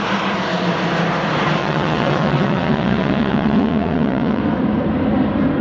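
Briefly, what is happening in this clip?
Five US Navy Blue Angels F/A-18 Hornet jets flying past in formation.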